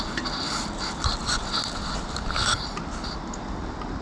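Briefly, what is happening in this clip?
Wind rushing over a body-mounted camera on a moving giant swing.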